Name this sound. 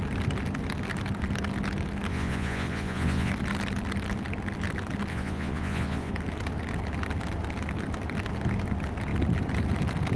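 wind noise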